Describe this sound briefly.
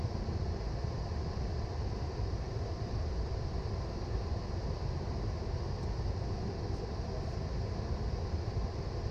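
Steady ambient noise inside a Boeing 777 cockpit: a continuous low rumble with a hiss of airflow over it and faint steady tones, unchanging throughout.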